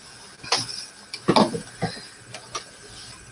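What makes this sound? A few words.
clicks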